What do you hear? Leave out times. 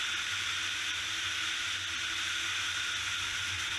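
Steady rush of wind over a camera riding on a Suzuki GSX-R sport bike at speed.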